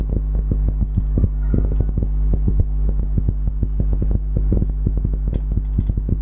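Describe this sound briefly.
Marker writing on a whiteboard: a quick, irregular run of soft taps and scratches, with a few brief high squeaks, over a steady low electrical hum.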